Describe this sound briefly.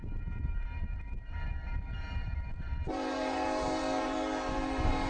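Union Pacific diesel locomotive horn sounding for a grade crossing.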